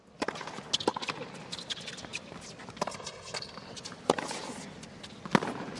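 Tennis rally on a hard court: sharp pops of rackets striking the ball and the ball bouncing, with the two loudest hits about a second and a half apart in the second half.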